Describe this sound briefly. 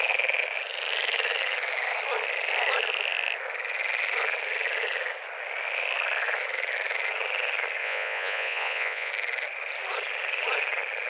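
Chorus of many frogs calling at once, their overlapping high-pitched calls forming a dense, steady wall of sound.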